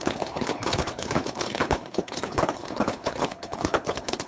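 A dense, rapid string of sharp cracks and pops, many a second, that goes on without a break.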